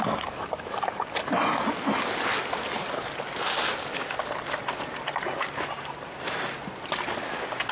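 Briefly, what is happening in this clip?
Brown bear eating grapes.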